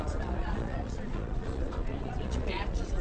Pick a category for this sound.
Soundscapes > Urban